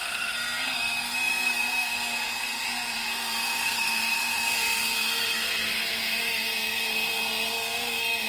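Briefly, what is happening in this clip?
Electric RC scale Huey UH-1 helicopter on Bell 206 mechanics, its main and motor-driven tail rotors running with a steady layered whine.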